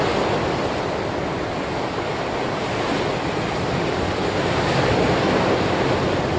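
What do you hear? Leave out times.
Ocean surf breaking against lava rocks and washing up over a sandy beach: a steady wash of breaking water that swells and eases.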